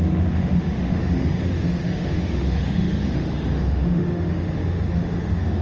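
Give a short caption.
Steady low background rumble with a faint hum running through it, typical of a large room's ventilation; no distinct knocks or clicks.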